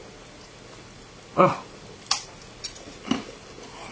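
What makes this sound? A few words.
dishes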